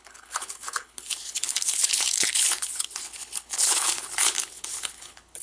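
Foil wrapper of a Topps Archives baseball card pack crinkling and tearing as the pack is opened. The crackling picks up about a second in and is loudest through the middle.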